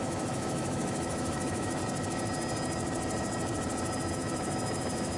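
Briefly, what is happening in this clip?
Cabin drone of a high-wing light aircraft's piston engine and propeller, steady with fixed humming tones.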